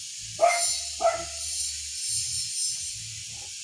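A dog barks twice, about half a second in and again just after a second in, over a steady high pulsing insect buzz.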